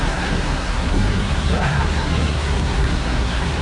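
Steady low room hum and background noise, with no distinct event.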